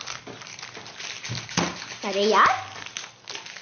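A plastic snack wrapper crinkling and crackling in irregular bursts as it is gripped and tugged with the teeth to tear it open. About two seconds in, a short vocal sound rises in pitch.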